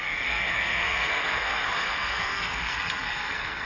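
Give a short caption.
Wind on the microphone: a steady low rumble.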